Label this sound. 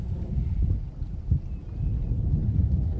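handling noise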